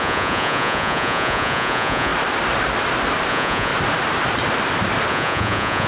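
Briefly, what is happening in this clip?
Heavy rain pouring on the metal roof of an indoor riding arena, heard from inside as a steady hiss.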